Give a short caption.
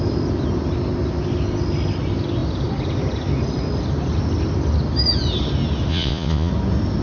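Birds chirping in a dawn chorus over a steady low hum of distant traffic.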